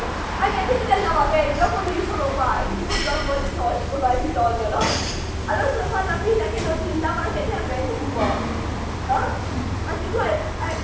There's nothing more full of energy and passion than an Italian couple arguing. You can even hear and feel the dynamic on the street.